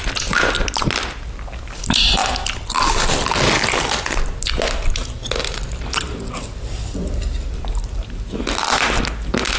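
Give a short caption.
Close-miked chewing of dry raw rice.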